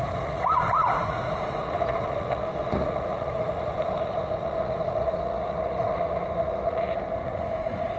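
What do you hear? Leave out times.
Outdoor street ambience on an empty road.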